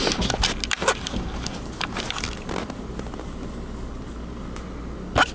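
Handling noise: irregular rustling scrapes and clicks, with one sharper click near the end.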